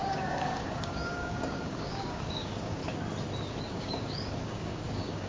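Small birds chirping: a run of short, high, rising-and-falling notes repeated over several seconds against a faint outdoor background hiss. There are a few faint clicks as well.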